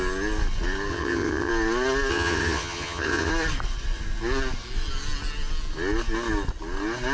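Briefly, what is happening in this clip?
Suzuki AX100 two-stroke single-cylinder motorcycle engine revving hard through the gears on a dirt track, its pitch climbing and dropping over and over as the rider opens and shuts the throttle. Wind noise on the microphone runs underneath.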